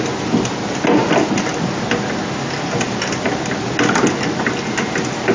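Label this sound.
automaton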